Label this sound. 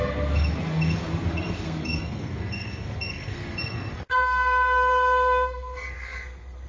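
train horn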